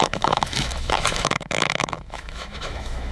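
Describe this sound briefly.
Rustling, scraping and clicking of a camera being handled and fitted in place, close on the microphone.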